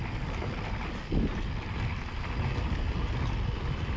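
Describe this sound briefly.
Mountain bike riding over a grass and dirt trail: wind rumble on the microphone, tyre noise and scattered knocks and rattles from the bike over bumps, louder in some stretches than others.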